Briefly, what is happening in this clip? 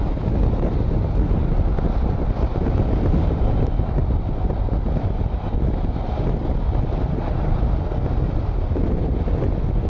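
Steady rush of wind buffeting the microphone of a camera on a motorcycle cruising at highway speed, mixed with the bike's running and road noise.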